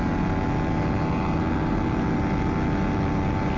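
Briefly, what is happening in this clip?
Honda ADV 150 scooter's single-cylinder engine running flat out at high, near-steady revs, its note creeping slowly upward.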